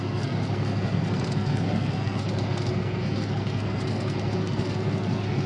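Steady drone of road and engine noise inside a vehicle's cab cruising at highway speed, with a constant low hum underneath.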